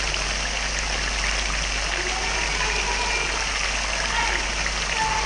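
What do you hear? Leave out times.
Chicken cooking in a wet green herb-and-yogurt masala, sizzling steadily in the pan.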